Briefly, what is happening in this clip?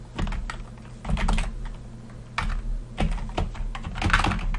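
Computer keyboard being typed on in slow, uneven clusters of keystrokes, entering a short terminal command. A low steady hum sits underneath.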